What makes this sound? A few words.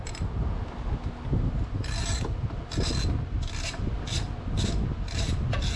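ratchet wrench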